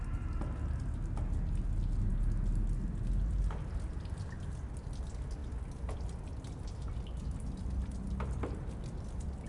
Ruissellement dans la grotte des Buttes Chaumont, oiseaux, circulation
Water dripping in the grotto of Buttes Chaumont, birds, traffic
Recorded with a Zoom H4n